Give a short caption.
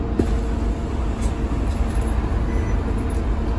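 Cabin sound of a moving Scania K320HB bus: its DC9 five-cylinder diesel and the road give a steady low rumble with a faint steady whine.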